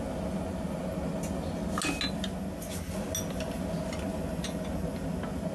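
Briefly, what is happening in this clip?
Scattered light metal clinks and taps as blacksmith tongs and a twisting tool handle hot steel in a vise, over a steady low mechanical hum.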